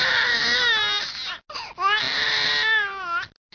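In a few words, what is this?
baby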